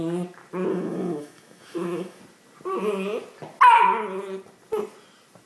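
Whippet puppy making about six short growling whines in a row. The loudest, about four seconds in, starts higher and falls in pitch like a yip.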